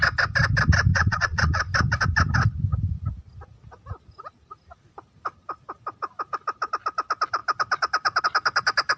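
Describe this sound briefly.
Chukar partridge calling.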